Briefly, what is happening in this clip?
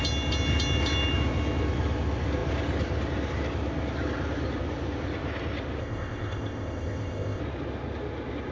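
Freight train of covered grain hopper cars rolling past, its wheels clicking rhythmically over the rail joints.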